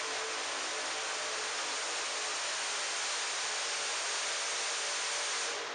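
Super modified four-wheel-drive pulling truck engine running loud and steady with a heavy rushing edge, easing off about five and a half seconds in.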